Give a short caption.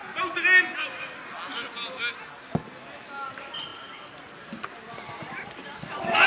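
Football players shouting on the pitch.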